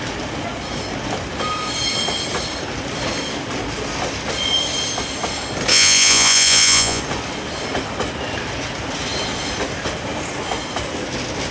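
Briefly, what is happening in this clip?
Long rake of loaded open box freight wagons rolling past at speed: a steady rumble and clatter of wheels over the rails.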